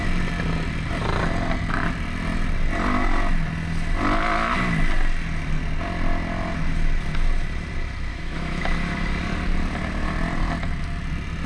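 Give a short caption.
Dirt bike engine running under the rider, revving up and down through the throttle.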